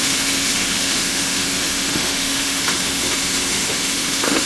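Sliced sausage sizzling steadily as it fries in a skillet, over a faint low hum, with a light tap near the end.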